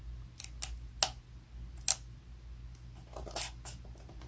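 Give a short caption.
Tweezers tips clicking and tapping against a hard plastic model cup as a sticker is worked into place.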